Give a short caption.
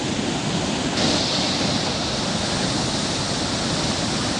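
Ocean surf breaking and washing in, a steady rushing noise. Its hiss changes suddenly in tone several times.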